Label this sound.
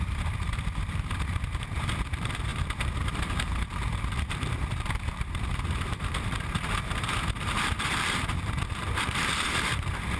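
wind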